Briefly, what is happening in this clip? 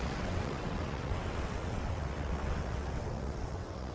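Rushing water of a waterfall.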